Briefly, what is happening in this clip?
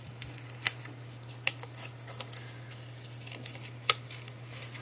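Fingernails picking and scratching at a cardboard advent calendar door, with scattered sharp clicks and small paper scrapes as the door is pried open and a folded paper slip is pulled out, over a steady low hum.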